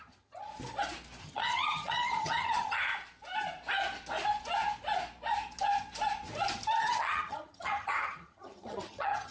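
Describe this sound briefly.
Small pet dogs whining and yipping with occasional barks, in repeated bursts.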